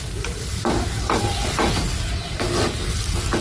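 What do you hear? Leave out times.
A wooden spatula stirring and scraping a thick coconut, sugar and milk mixture in a nonstick pan over a gas flame, with a faint sizzle and a few sharp clicks. The mixture is being stirred without stop until it thickens to the setting stage.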